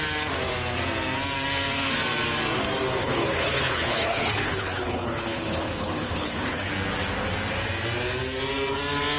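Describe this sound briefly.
Several racing motorcycles running at high revs, one after another, their overlapping engine notes climbing and sweeping down as they pass.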